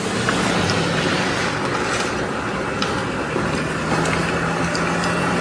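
Steady road and engine noise heard from inside a car driving slowly, with a faint constant hum and a few light clicks.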